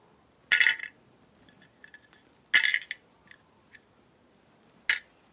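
Small hard game pieces and dice clattering as they are tossed into a box while the game is packed away: three short clattering bursts, about a half, two and a half and five seconds in, with a few faint clicks between.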